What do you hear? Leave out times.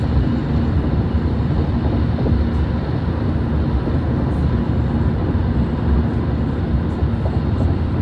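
Car driving along the road: a steady low rumble of engine and road noise.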